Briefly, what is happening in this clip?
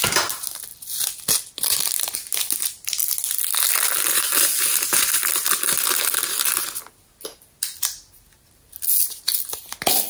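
Dense crackling and crinkling from a soft green silicone toy being handled and rubbed between the fingers close to the microphone. The sound comes in two long stretches with a short pause between them, and only scattered clicks follow.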